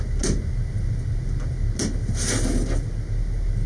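Hobby knife cutting a small notch in a thin card ring on a cutting mat: two sharp clicks about a second and a half apart, the second followed by a short scratchy scrape of the blade through the card.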